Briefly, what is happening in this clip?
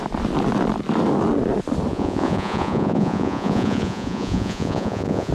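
Wind buffeting an action camera's microphone while snowboarding, mixed with the hiss and scrape of the board over the snow.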